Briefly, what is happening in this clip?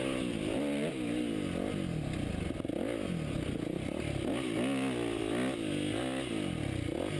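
Yamaha YZ250F dirt bike's four-stroke single-cylinder engine under way on a trail.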